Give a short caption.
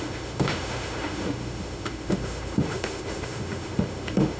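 Hot water pumped from a Zojirushi electric water boiler pot into a thermos flask, the pitch of the stream rising steadily as the flask fills.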